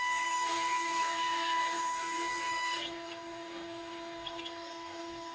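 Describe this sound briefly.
CNC 6040 router spindle running with a steady high whine while its small engraving bit cuts into red-painted wood.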